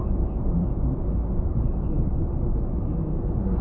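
Steady low rumble of a car driving at road speed, engine and tyre noise heard from inside the cabin.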